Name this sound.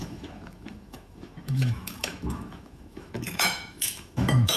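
cutlery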